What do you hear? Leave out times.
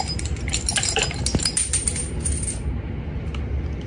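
Fingers clicking and tapping on a dog's teeth.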